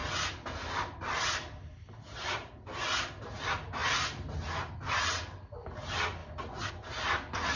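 A VG10 steel knife blade being stropped on the rough side of a hanging kangaroo leather strop: a run of scraping strokes, about two a second, with brief pauses about one and a half and five seconds in.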